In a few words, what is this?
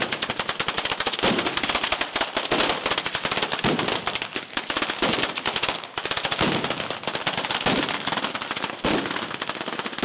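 firecrackers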